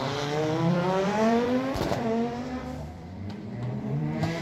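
Audi S1 Quattro rally car's turbocharged five-cylinder engine revving hard as it drives past, rising in pitch for about two seconds, then a sharp crack and the pitch falling away, before revving up again near the end.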